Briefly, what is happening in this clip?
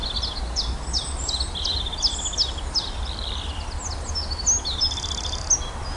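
Outdoor ambience: small birds chirping, with several short, quick trills and sweeping chirps, over a faint steady low rumble.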